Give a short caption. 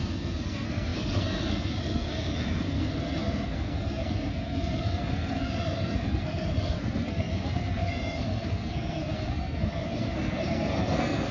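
Double-stack intermodal well cars of a Union Pacific freight train rolling past: a steady rumble of steel wheels on rail, with faint ringing tones now and then.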